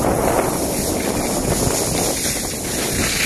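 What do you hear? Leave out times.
Wind buffeting a phone's microphone while skiing downhill, mixed with the hiss of skis sliding over snow.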